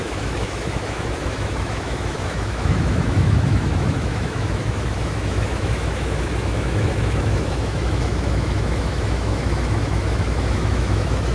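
Steady outdoor noise of rain that has eased off, with a constant low rumble underneath that swells briefly about three seconds in.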